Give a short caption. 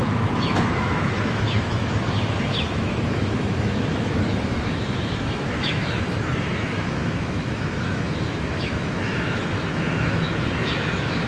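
Outdoor ambient noise.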